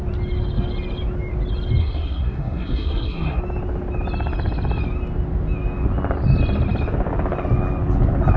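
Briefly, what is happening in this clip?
Wind and engine rumble on a ferry's open deck, with a steady hum underneath.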